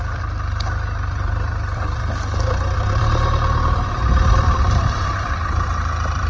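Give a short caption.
JCB 3DX backhoe loader's diesel engine running steadily as the machine works.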